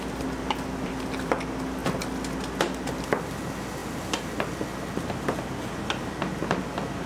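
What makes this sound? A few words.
spatula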